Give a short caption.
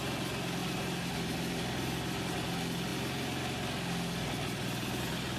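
186FA single-cylinder air-cooled diesel engine running steadily, fed on filtered used motor oil in place of diesel fuel.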